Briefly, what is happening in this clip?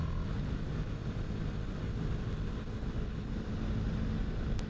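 Motorcycle engine running while riding, heard from the bike over steady wind noise. The engine pitch holds steady through most of the stretch.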